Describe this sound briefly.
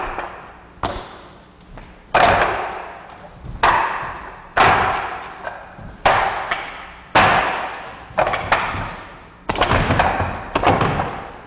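Wooden dummy (mook jong) struck by forearms and hands through a Wing Chun form.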